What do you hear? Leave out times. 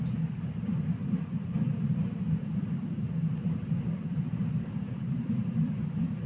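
Loaded railway tank cars of a freight train rolling past, a steady low rumble of wheels on rails.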